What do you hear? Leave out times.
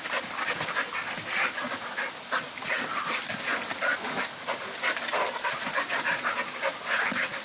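Two dogs play-wrestling, heard faintly.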